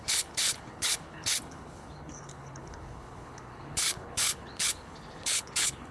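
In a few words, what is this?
small motor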